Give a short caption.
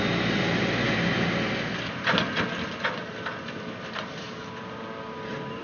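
John Deere 9600i self-propelled forage harvester running under load while chopping corn.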